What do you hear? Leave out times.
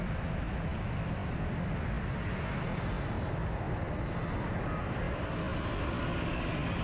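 Steady road and traffic noise from moving through a busy city street full of motorbikes, with a heavy low rumble and no sudden events.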